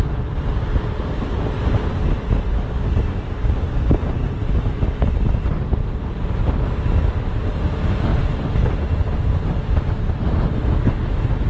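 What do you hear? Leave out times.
Scrambler-style motorcycle engine running steadily at cruising speed, heavily mixed with wind buffeting the microphone.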